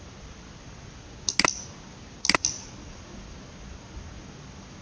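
Two sharp clicks of a computer mouse about a second apart, advancing the presentation slides; otherwise near-silent room tone.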